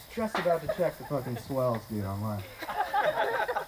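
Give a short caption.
Mostly a man's speech into a microphone, with some laughter mixed in.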